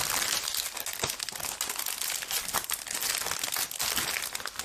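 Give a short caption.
Foil pastry wrapper crinkling loudly as it is handled and torn open.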